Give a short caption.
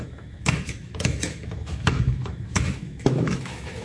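Metal clicks, taps and knocks from a parking-brake pedal assembly being handled while its brake cable and clevis are fitted, with a dozen or so sharp knocks scattered throughout.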